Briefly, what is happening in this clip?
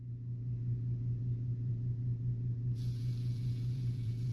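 Bacon sizzling in a hot skillet.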